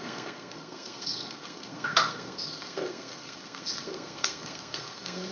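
Birds calling, with short high chirps repeating about every second and a half. A few sharp clicks come from a steel ladle knocking the metal kadai, the loudest about two seconds in.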